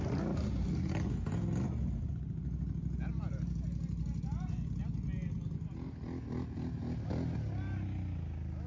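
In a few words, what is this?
ATV engine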